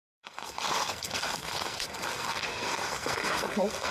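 Footsteps crunching and rustling through dry bracken and undergrowth on a slope, starting about half a second in, with irregular snaps and crackles.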